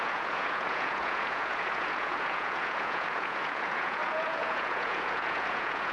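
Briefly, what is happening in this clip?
Steady applause from a large concert audience.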